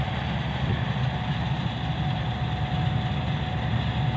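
Combine harvester running steadily as it cuts rice: a constant low engine drone with a faint steady whine above it.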